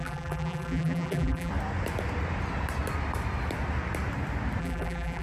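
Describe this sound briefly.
Pickleball rally.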